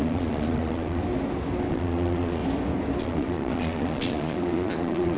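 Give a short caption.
Running sound inside a JR West 115 series electric train, its MT54 traction motors and gears whining in tones that fall slowly in pitch as the train slows.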